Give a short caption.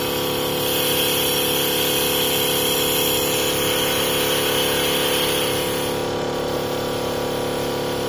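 Wisdom CNC small auto-feeding wood turning lathe running with a steady motor hum while its cutter turns a wooden ball-ended piece. A higher cutting hiss swells and fades several times as the tool takes off wood.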